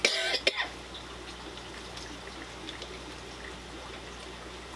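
Water trickling steadily over a constant low hum, with a short loud burst about half a second in.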